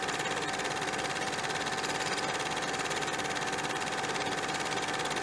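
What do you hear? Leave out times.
A steady, unchanging mechanical running noise with a constant hum tone through it.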